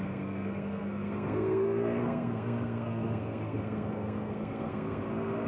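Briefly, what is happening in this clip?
Yamaha R15 motorcycle's single-cylinder engine under way, its pitch rising and falling as the rider speeds up and eases off.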